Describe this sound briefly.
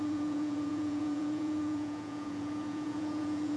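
Doosan VCF 850LSR machining centre's spindle running and milling: a loud, steady whine.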